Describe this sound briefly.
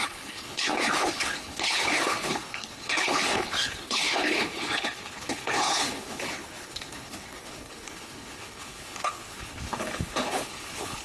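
Metal cooking pot and utensils clattering and scraping in irregular bursts as food is stirred and handled, with some sizzling.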